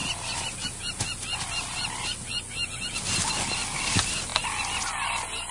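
Soft wild-animal calls come and go four times, over a rapid background chirping of about four chirps a second.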